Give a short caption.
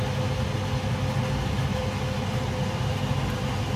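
A steady low drone with a faint steady whine, while a pot of shrimp sinigang boils hard on the stove.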